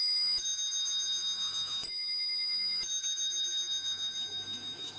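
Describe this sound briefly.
Warmink bracket clock's movement striking on its two bells.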